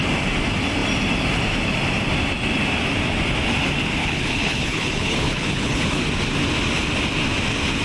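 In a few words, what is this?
train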